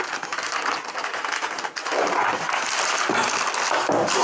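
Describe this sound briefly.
Thin tissue wrapping paper crinkling and rustling as hands grip the wrapped keyboard and lift it from its box.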